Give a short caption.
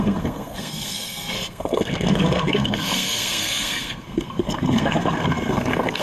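Scuba regulator breathing underwater: a short hiss of air drawn through the demand valve.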